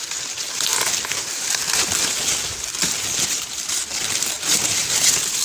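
Corn leaves and husks rustling and crackling as a hand pushes through the stalks and picks ears of corn, with a few sharper cracks.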